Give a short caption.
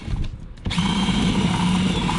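Cordless drill with a 3/8-inch bit drilling a hole into the underside of a car's rear under spoiler.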